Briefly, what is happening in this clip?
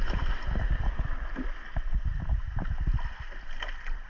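Sea water splashing and sloshing close around a spearfisher finning at the surface, with many irregular low knocks.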